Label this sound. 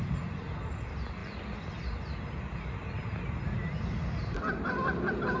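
goose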